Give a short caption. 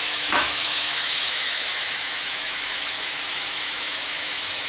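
Chopped tomatoes sizzling in hot mustard oil in a kadai, a steady frying hiss as their juice cooks off, slowly fading.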